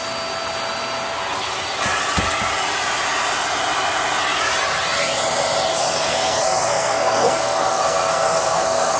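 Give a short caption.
Hart vacuum cleaner running, sucking a pile of sequins, buttons, glitter and deflated balloons off carpet through its hose wand.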